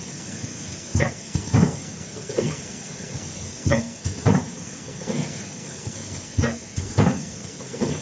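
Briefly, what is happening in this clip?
Automatic tilting thermoforming machine for PP cups running through its cycles.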